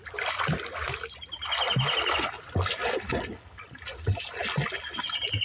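Pond water splashing and sloshing irregularly as people swim and wade through it. A high, fluttering trill sounds twice over the water noise.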